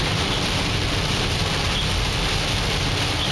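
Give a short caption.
Steady rain falling on a car's roof and windshield, heard from inside the cabin.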